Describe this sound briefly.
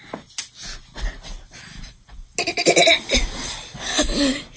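Indistinct human voice sounds and breaths close to the microphone, with a few low thumps.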